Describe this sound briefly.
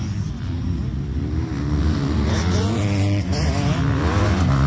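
Motocross dirt bike engines revving and running around a dirt track, rising and falling in pitch as bikes accelerate, shift and pass several times.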